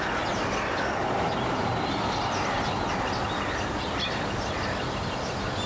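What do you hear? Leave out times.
Birds calling over steady outdoor background noise.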